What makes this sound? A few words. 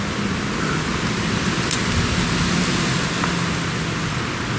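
ambient noise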